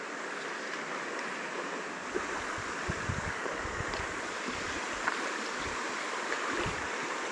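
Shallow stream running over stones, a steady rushing of the riffle. A few low bumps on the microphone come in the middle.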